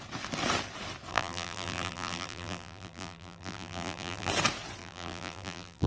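Clear plastic packaging crinkling and rustling in irregular bursts as it and its packing tape are pulled open by hand, with a dull bump near the end.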